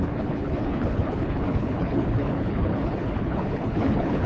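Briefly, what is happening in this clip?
Motorcycle being ridden along the road, its engine running steadily under a dense rush of road and wind noise.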